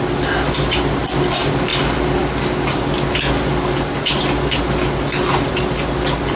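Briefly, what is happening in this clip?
Chopsticks and a fork clicking and tapping now and then against plates and a foil tray while fried chicken gizzards are eaten.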